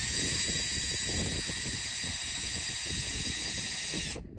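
Cordless drill running at a steady speed, its bit boring a hole into an apple: a high, even whine that starts suddenly and cuts off shortly before the end.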